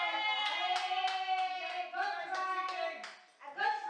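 Hand clapping mixed with raised voices drawn out into long cries, loud in a room; the clapping and cries break off briefly near the end.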